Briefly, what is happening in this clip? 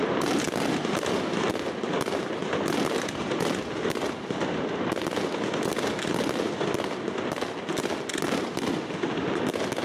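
Fireworks crackling: a dense, continuous stream of small sharp pops and crackles from glittering, twinkling effects, with an occasional louder report.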